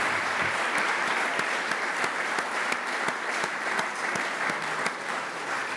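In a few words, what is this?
audience applause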